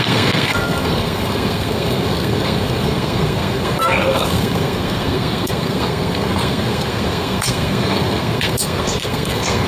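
Metal camping pot and cookware clinking: a ringing metallic knock at the start and another about four seconds in, then a handful of short, sharp clicks, over a steady hiss of rain.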